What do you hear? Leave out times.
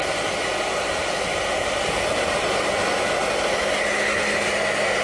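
Handheld hair dryer switched on and blowing steadily, drying wet decoupage glue under a napkin layer.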